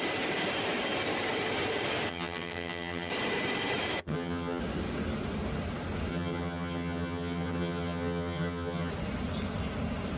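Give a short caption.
Steady industrial machinery noise from a powder coating line's pre-treatment cleaning section.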